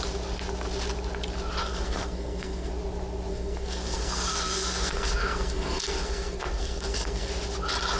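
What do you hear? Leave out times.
Paper and fabric rustling and sliding as hands smooth and shift appliqué pieces and a paper pattern on a tabletop.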